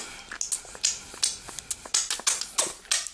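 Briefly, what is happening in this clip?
Wet finger-licking and lip-smacking mouth sounds close to the microphone.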